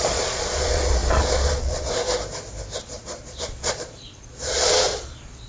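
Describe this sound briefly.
Granulated sugar pouring into a metal measuring cup.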